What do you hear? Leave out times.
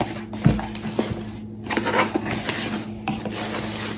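A cardboard shipping box being opened by hand.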